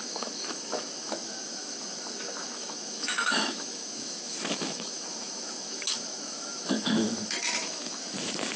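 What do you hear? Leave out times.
Steady high chirring of crickets and other night insects, with scattered knocks and rustles close to the microphone.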